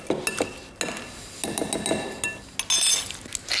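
A metal utensil clinking and knocking against cookware as mashed potato is worked with butter: a dozen or so separate sharp knocks, several leaving a short ringing tone.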